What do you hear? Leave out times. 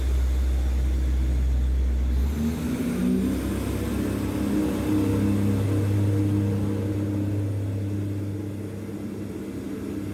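Special express passenger train pulling out of the station, its coaches rolling past along the platform with a steady low drone.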